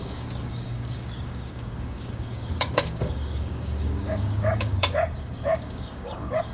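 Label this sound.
coins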